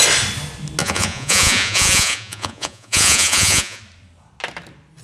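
Metal shock-absorber parts and hand tools handled at a workbench: sharp clicks, then two pairs of loud short bursts of noise, then a few faint clicks.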